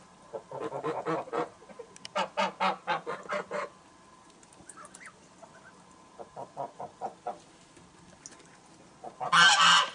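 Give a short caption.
Geese honking and cackling in repeated bursts of quick calls through the whole stretch.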